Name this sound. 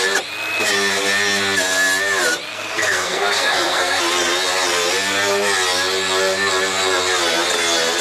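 power tool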